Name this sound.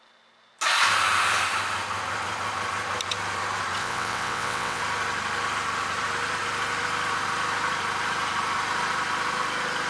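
motorcycle engine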